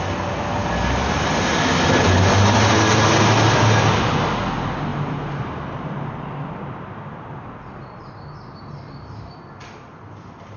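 A motor vehicle passing by: its noise swells over the first few seconds, peaks, and then fades away.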